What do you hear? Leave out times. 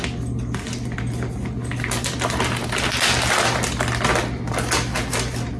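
Plastic packaging crinkling and rustling in gloved hands: irregular crackles.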